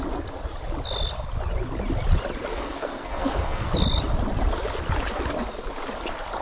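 Trout stream water running and gurgling, with low rumbling knocks on the microphone and two short high chirps, the first about a second in and the second about four seconds in.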